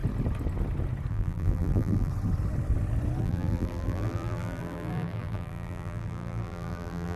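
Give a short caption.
Motorcycles, a Kawasaki Zephyr 550 and a KTM Duke 390, riding past.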